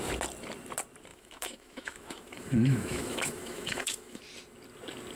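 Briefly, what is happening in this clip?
Close-miked eating of fried croquette bread.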